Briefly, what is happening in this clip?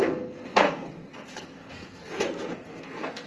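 A few separate knocks and clunks from parts being handled.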